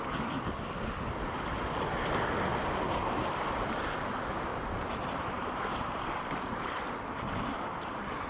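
Whitewater rushing steadily around a kayak running a rapid, with water splashing over the bow, loud and close, and wind buffeting the microphone.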